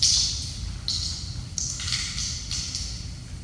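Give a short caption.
Bare feet brushing and sliding on a wooden floor in soft, irregular swishes, over a steady low room rumble.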